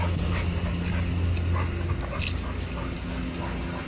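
A dog whimpering in short, scattered high squeaks, over a steady low hum.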